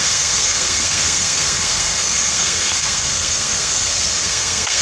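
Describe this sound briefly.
Steady hiss of wind blowing through the trees.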